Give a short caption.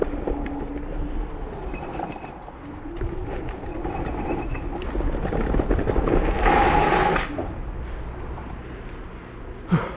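Electric scooter ridden over a rough, leaf-covered dirt trail: the tyres rumble and the frame rattles over the bumps, under a motor whine that rises and falls with speed.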